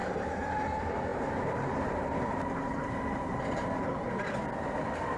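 Brussels metro train running, heard from inside the carriage: a steady rumble of wheels on rails under an electric whine that rises slowly in pitch, then holds steady as the train gets up to speed.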